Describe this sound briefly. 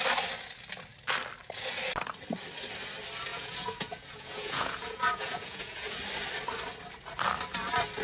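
Tap water pouring into a metal basin while hands scrub and rinse freshwater snails, the shells rattling and clicking against each other and the basin.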